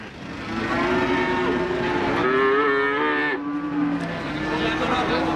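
Cattle mooing: one long, drawn-out moo beginning about half a second in and lasting about three seconds, followed by further lowing near the end.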